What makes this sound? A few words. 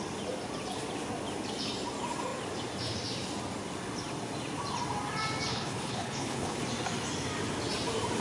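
ambience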